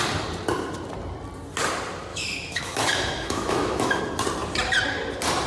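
Badminton rackets striking the shuttlecock in a fast doubles rally: a string of sharp smacks, the loudest a smash right at the start, echoing in a large hall. Between the hits, shoes squeak on the court floor.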